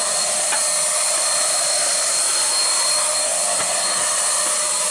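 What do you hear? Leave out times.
Handheld electric paint spray gun running steadily while spraying wood-protection paint: an even airy rush with a constant high whine.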